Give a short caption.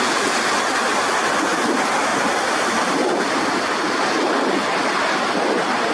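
Cessna Citation Sovereign business jet's twin turbofan engines heard as a steady rushing roar as it touches down and rolls out along the runway.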